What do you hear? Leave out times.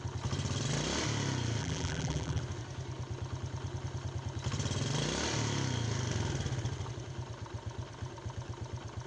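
Yamaha New Jupiter Z single-cylinder four-stroke motorcycle engine idling with a rough, harsh note.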